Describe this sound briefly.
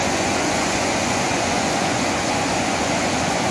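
Water discharging through a dam's open spillway gates and crashing into the river below: a steady, unbroken rush of water.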